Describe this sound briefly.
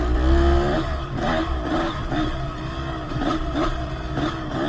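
Dirt bike engine running under load on a narrow dirt trail, revving up and down repeatedly as the rider works the throttle through the turns.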